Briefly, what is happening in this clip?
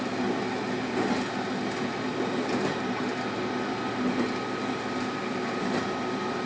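Sanriku Railway diesel railcar running along the line: a steady engine drone with a held tone over the roll of the wheels on the rails.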